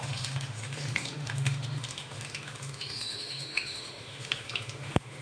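Batter-coated green chillies deep-frying in hot oil, a steady sizzle with fine crackling and pops. One sharp click near the end.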